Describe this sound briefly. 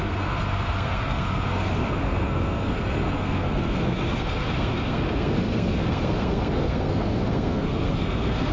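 Motorcycle engine running at cruising speed, with steady wind rush over the microphone.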